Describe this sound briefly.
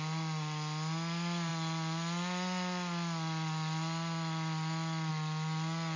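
Ported Neotec NH843 chainsaw (a Husqvarna 543XP clone, two-stroke, base gasket deleted) running at full throttle while cutting through a log.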